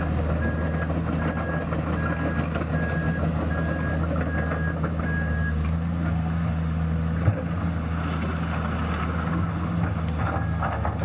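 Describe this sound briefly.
Komatsu PC200 crawler excavator's diesel engine running steadily while the machine tracks along.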